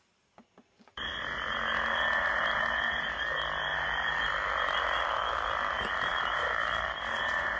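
A few faint clicks, then about a second in a loud, dense, steady chorus of calling animals cuts in abruptly and holds.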